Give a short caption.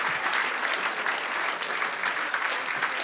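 Live audience applauding steadily, a dense patter of many hands clapping.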